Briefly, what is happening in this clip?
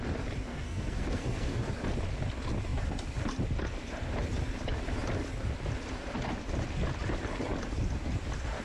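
Wind rushing over the microphone of a camera on a mountain bike riding fast down a dirt trail, with tyres rolling over the dirt and frequent small knocks and rattles from the bike over bumps and roots.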